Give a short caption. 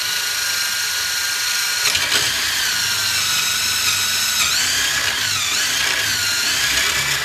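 Cordless drill running steadily as it bores a hole through a small piece of dry, weathered timber held in a vice. Its whine steps up and down in pitch several times as the load changes.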